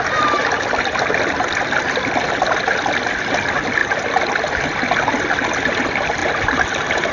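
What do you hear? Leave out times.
Shallow, clear stream running over rocks and fallen leaves: a steady rush of flowing water.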